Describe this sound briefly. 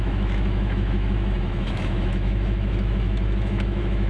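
Steady engine hum and road noise inside the cabin of an older car driving along at a constant pace.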